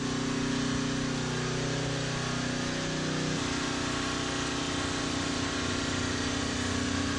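Small engines running steadily: a generator and a side-by-side utility vehicle idling. A lower hum drops out about three and a half seconds in.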